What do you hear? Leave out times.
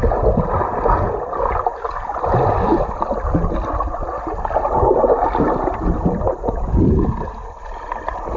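Underwater noise picked up through an action camera's waterproof housing while diving.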